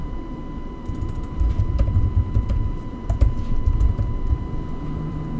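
Typing on a computer keyboard: an irregular run of keystrokes, densest in the middle, that stops about four seconds in.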